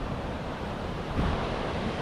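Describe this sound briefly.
Steady rush of flowing stream water.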